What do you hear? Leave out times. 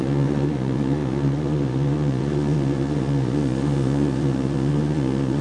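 Turboprop airliner in cruise, heard from inside the cabin beside the propeller: a loud, steady drone with a deep, even propeller hum and a faint high whine above it.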